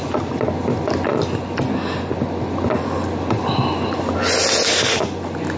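A man eating chicken with his hands, close to the microphone: chewing, lip-smacking and wet mouth sounds in a run of short clicks, with a loud breath about four and a half seconds in and a shorter one near the end.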